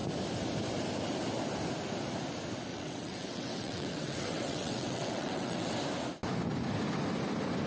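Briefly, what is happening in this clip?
Sea waves breaking and washing up onto the shore, with wind buffeting the microphone.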